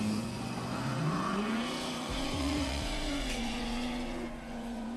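A motor vehicle's engine revving: the pitch climbs about a second in, holds high, dips slightly around three seconds, then holds steady. It starts and stops suddenly.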